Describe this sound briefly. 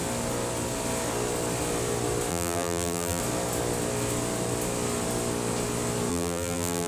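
Homemade cotton candy machine running at speed: its electric motor spins the heated spinner head with a steady hum and whine, over the hiss of the gas burner beneath the head.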